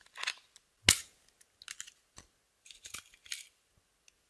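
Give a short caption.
Close-up handling sounds of makeup being worked over a glass dish: scattered small plastic clicks, taps and scrapes.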